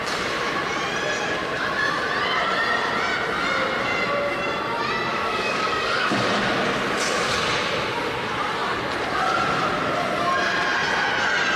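Echoing indoor ice hockey rink during play: high-pitched shouts and calls from voices in the arena run throughout. A single sharp bang, like puck or stick against the boards, comes about six seconds in.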